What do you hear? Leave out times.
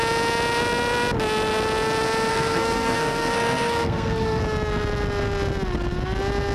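Kawasaki ZX-6R inline-four engine at high revs under hard acceleration, with heavy wind rush.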